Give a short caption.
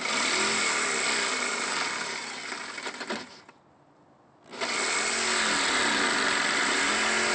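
Corded Ridgid jigsaw cutting a curved line through a wood panel, its motor running with the blade chattering through the wood.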